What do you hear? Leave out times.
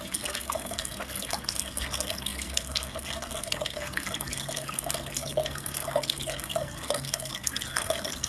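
Aquarium water trickling and bubbling steadily, with a dense patter of small drips and splashes.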